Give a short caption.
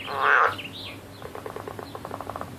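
European water frogs croaking in rapid rattling pulse trains, several overlapping calls.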